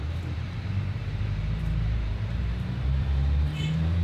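A motor engine running with a low, steady hum that grows gradually louder.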